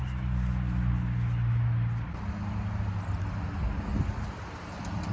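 Motor vehicle traffic: a steady engine hum over road noise, shifting in pitch about halfway through.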